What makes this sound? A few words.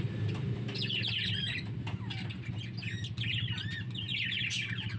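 budgerigar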